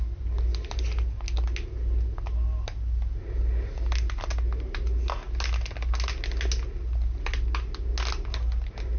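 Clear plastic packaging of bagged diamond-painting drills crinkling faintly as it is handled and turned, in scattered short crackles.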